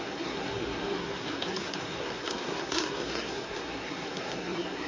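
Milk being poured from a small cup into a glass bowl: a faint trickle with a few light ticks, the loudest about three seconds in, over a steady low hum.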